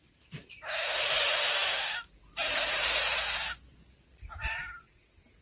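Nestling bird hissing twice, each a long breathy hiss of over a second with a short gap between, followed by a short call near the end.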